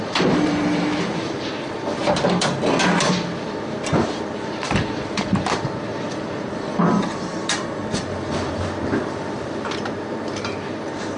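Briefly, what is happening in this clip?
Scattered knocks and clatters of pastry work on a stainless-steel table, with tools and a metal tart tin being set down and handled, over a steady machine hum.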